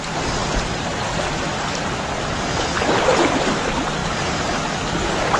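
Steady, faint rush of a shallow creek flowing over stones, with a brief, slightly louder sound about halfway through.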